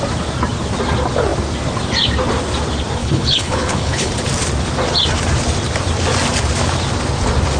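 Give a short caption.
A small bird chirping in the background.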